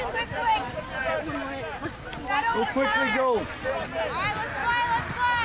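Voices shouting and calling across an outdoor soccer field, too distant to make out words. The loudest calls come about two and a half to three and a half seconds in, followed by several high, rising shouts near the end.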